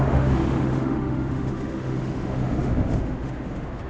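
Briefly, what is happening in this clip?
A truck drives past close by on the road.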